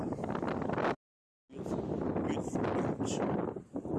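Wind buffeting a handheld phone's microphone outdoors, a loud steady rush, with the sound cutting out completely for about half a second just after a second in, at an edit.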